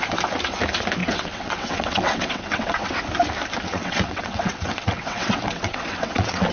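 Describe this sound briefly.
A litter of puppies eating together from a stainless steel puppy feeding trough: a busy, irregular patter of lapping, chewing and small clicks.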